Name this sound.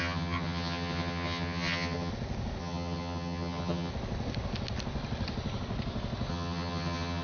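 boat engine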